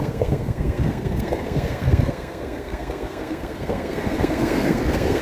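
Small waves lapping and washing over a shallow, muddy shoreline, with a low rumble of wind on the microphone.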